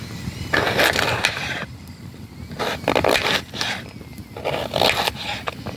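Knife cutting potato on a chopping board: three bursts of slicing and scraping, each with sharp knocks of the blade on the board.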